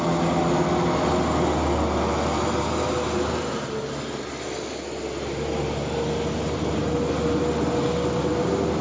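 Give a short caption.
Heavy diesel truck engine working hard on a steep hairpin climb.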